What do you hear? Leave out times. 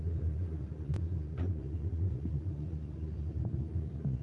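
Locomotive running along the track, heard inside the cab as a steady low rumble, with a few sharp clicks and knocks.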